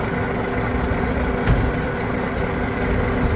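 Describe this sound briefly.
A Volvo FL fire engine's diesel engine running steadily at idle.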